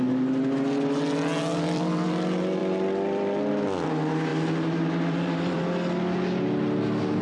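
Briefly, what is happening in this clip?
Several GT3 and touring race cars accelerating hard, their engines overlapping and climbing in pitch.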